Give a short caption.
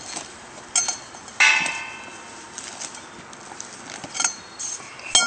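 Steel angle-iron pieces clanking and ringing as they are handled and fitted into a welded steel frame.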